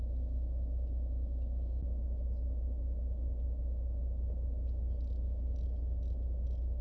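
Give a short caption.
Heavy tow truck's diesel engine idling with a steady low rumble. Over it come a few quick runs of metallic clicks from a wrench working the U-joint on a motorhome driveline as the driveline is unbolted.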